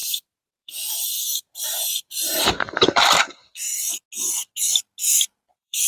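Aerosol spray-paint can spraying purple paint onto a transmission case in short bursts: about eight hisses of roughly half a second each. A brief clatter comes about two and a half seconds in.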